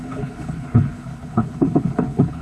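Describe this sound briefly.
Water rushing and splashing along the hull of a sailboat under sail, over a steady low hum that swells and fades.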